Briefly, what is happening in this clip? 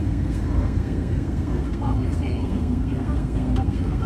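Airliner cabin at arrival: a steady engine hum and cabin rumble.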